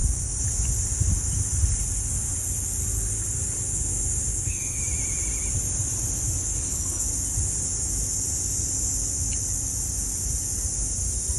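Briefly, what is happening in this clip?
Steady high-pitched drone of insects singing, over a fluctuating low rumble.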